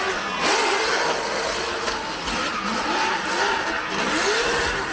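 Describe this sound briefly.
Drift car engine revving hard and dropping back over and over.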